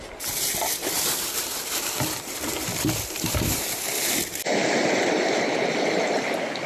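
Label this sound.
river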